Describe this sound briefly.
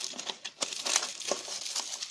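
Plastic bubble wrap crinkling and crackling as it is handled and pulled off a smartphone.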